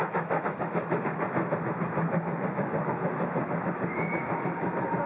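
DR class 52 two-cylinder steam locomotive (52 8079-7) passing beneath, with a quick run of even beats over the first two seconds, then a steady running rumble as it moves away.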